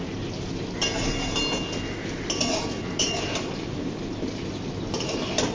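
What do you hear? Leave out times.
Onions, long beans, potatoes and chillies frying in a steel wok with a steady sizzle.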